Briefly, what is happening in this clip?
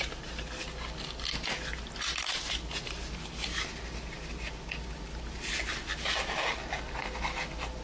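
Small cardboard box of watercolour paint tubes being opened by hand: a few scattered, light rustles and clicks of card and packaging.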